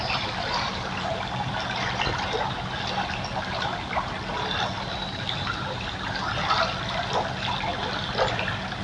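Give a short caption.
Water trickling and gurgling over stones in a small stream, with irregular louder gurgles now and then. A faint low hum lies underneath.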